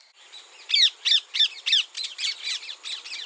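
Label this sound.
parakeet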